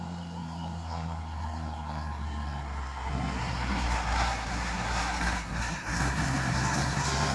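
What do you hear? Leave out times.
Massey Ferguson 1200's Perkins A6.354 six-cylinder diesel engine running as the tractor drives along the road.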